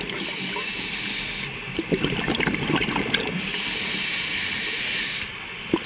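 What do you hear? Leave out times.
A scuba diver breathing through a regulator: a hiss on each inhale.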